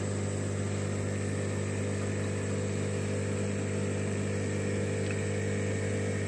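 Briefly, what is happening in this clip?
Aquarium pump humming steadily, a low electric drone with no change.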